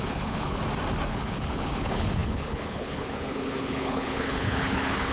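Bryant central air conditioner's outdoor condensing unit running close up, its condenser fan blowing a steady rush of air over a low rumble.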